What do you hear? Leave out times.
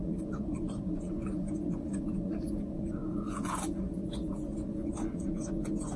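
Close-miked chewing of crispy fried chicken: many small crunches and crackles of the breading over a steady low hum.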